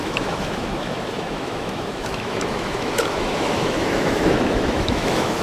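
Sea waves washing against shore rocks: a steady rushing of surf, with a short knock near the end.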